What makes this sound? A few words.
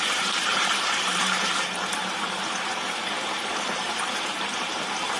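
deep fryer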